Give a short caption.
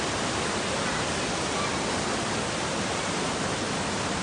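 White-water river rapids rushing over rocks, a steady loud rush of water.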